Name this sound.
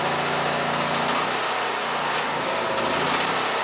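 engine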